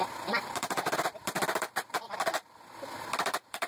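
Sped-up, fast-motion workshop audio: pitched-up, quacking chatter and rapid rattling clatter come in several short spurts with quieter gaps between them.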